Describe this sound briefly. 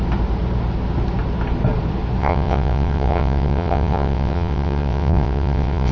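Wooden chopsticks tapping and clicking against a glass mixing bowl while tossing shredded pork and pork skin: scattered light clicks at irregular intervals.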